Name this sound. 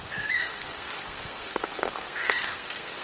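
bird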